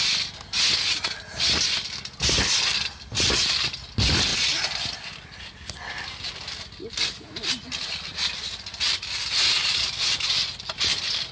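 Someone bouncing on a trampoline: a landing on the mat about once a second, several of them with a deeper thump.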